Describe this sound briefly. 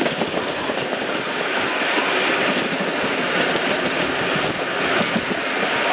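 Steam-hauled heritage passenger train running along the line, loud and steady.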